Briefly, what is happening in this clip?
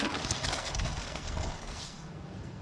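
Dove cooing over a steady low hum.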